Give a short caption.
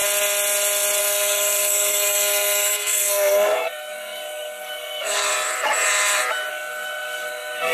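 CNC milling machine with a 10 mm end mill cutting an aluminium block, giving a steady multi-tone whine over cutting noise.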